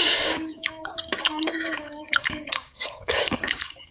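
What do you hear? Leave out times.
Close-up chewing of rice and curry: a run of wet mouth clicks and smacks.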